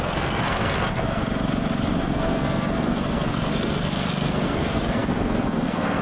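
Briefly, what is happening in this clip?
Small go-kart engine running steadily, a constant low drone with a few brief swells.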